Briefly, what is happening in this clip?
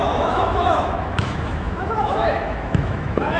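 Several sharp slaps of a jokgu ball being kicked and bouncing on the court.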